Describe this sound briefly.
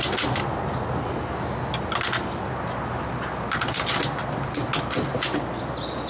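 12-gauge shotshells being pushed one by one into the twin magazine tubes of a Kel-Tec KSG pump shotgun.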